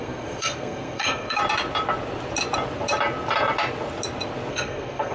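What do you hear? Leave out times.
Irregular clinks and knocks of metal and plastic tooling and the jack handle being handled on a hydraulic bottle-jack shop press.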